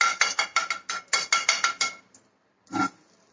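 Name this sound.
frying pan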